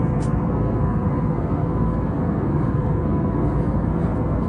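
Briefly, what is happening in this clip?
Steady cabin noise of a Frontier Airbus A320-family jet in flight: engine drone and rushing air, with a steady high hum running through it.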